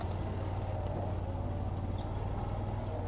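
John Deere Gator utility vehicle's engine running steadily with a low drone as it drives along, heard from on board.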